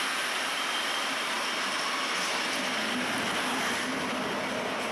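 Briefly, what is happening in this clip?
Rhaetian Railway narrow-gauge train running, heard from aboard as a loud, steady rolling noise of wheels on rail.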